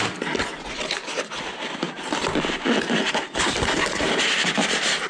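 Cardboard product box handled and its contents slid out: rustling and scraping of cardboard with many small clicks and taps.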